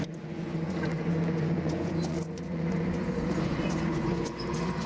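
Bus engine running steadily at a low, even pitch under a haze of road noise, with a few faint clicks.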